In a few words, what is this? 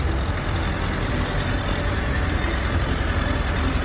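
tractor engine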